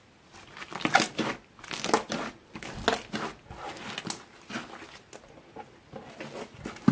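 Hands squishing, kneading and stretching a foamy glitter slime made from clear slime, shaving foam and nail polish: irregular wet squishing noises that start about a second in, with a last burst near the end.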